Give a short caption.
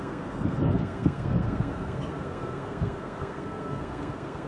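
Wind gusting against the microphone on the open deck of a moving river cruise ship, over the ship's steady low engine hum.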